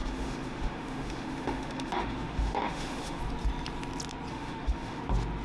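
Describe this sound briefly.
Wooden rolling pin working dough on a stainless steel counter.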